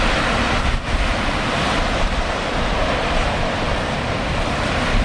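Heavy typhoon surf breaking and churning in a steady roar, with gusty wind buffeting the microphone, its low rumble growing stronger near the end.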